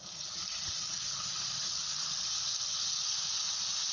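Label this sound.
sizzling oil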